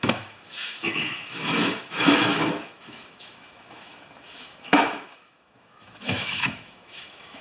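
Workshop handling noise: a run of knocks and scrapes as a wooden block is carried and set down and the trimmer is lifted off the workbench, with a sharp knock a little past four and a half seconds in.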